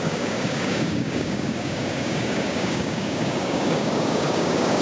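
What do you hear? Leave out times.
Ocean surf breaking and washing onto the shore in a steady roar of noise.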